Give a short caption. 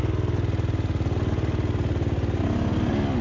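Dirt bike engine revving up and down as it is ridden over rough hill trails, its pitch rising and falling with throttle and gear changes.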